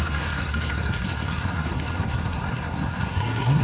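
Outboard motor (Mercury) running steadily, with a thin steady high whine, growing louder about three seconds in.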